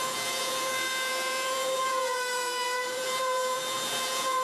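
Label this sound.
CNC router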